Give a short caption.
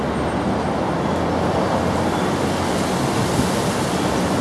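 Steady outdoor background noise: an even rumbling hiss with no distinct events.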